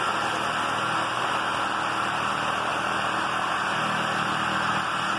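Handheld electric sheet metal shear running steadily as its blades cut through thin-gauge sheet steel.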